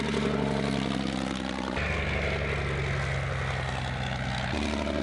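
Albatros D.Va biplane flying past, its Mercedes 200 hp straight-six engine running steadily. The engine note changes abruptly about two seconds in and again near the end.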